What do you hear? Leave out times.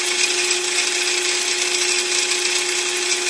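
Hand-held drill running at a steady speed, spinning a fly cutter with a constant hum, as the cutter begins a light cut of about a thousandth of an inch.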